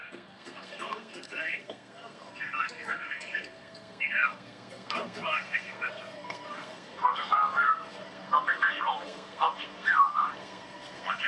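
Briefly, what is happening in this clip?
Indistinct voices talking in short phrases over a steady background hum with faint held tones.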